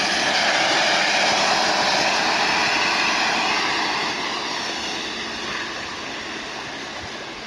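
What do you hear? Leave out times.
Muddy floodwater rushing steadily through a swollen creek.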